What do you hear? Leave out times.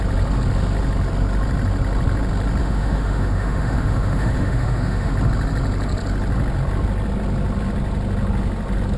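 Small fishing boat's engine running steadily at slow trolling speed, an even low hum.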